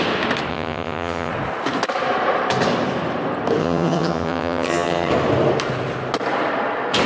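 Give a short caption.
Skateboard wheels rolling on pavement, with repeated sharp clacks and knocks from the board being popped and landed.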